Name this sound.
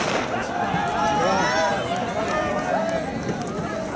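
starting pistol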